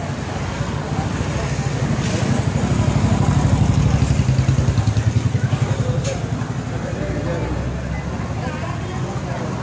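A motorbike passing close, its engine rising to a peak about three and a half seconds in and then fading, with people talking around it.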